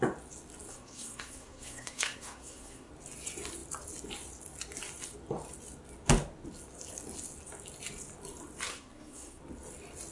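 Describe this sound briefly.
Sticky, enriched bread dough kneaded by hand in plastic gloves on a wooden board: irregular wet squelching, smacking and tearing sounds as the dough is smeared across the board and peeled off it, with a couple of louder knocks.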